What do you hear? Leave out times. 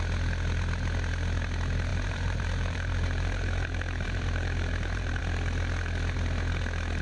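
Homemade pulse jet engine running continuously as it drives an ice boat, a loud steady drone with a strong low pitch.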